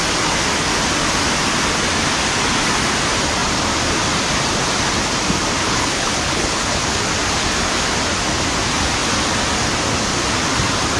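Waterfall swollen by heavy rain, a steady rush of falling water.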